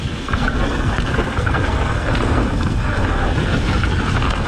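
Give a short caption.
Wind buffeting an action camera's microphone as a mountain bike descends fast, with the tyres crunching over dirt and rock and the bike rattling over bumps.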